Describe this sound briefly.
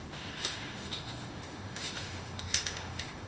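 A few sharp metal clicks and light rattles as the joints and fittings of a scissor-style microphone boom arm are handled and fitted together.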